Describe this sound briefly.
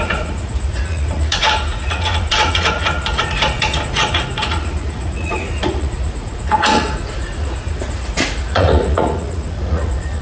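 Scattered, irregular metallic clicks and knocks of suspension parts and tools being handled as the steering knuckle is reconnected to the upper ball joint, over a steady low hum.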